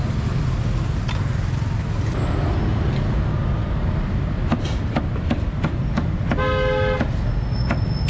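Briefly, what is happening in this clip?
Steady street traffic rumble.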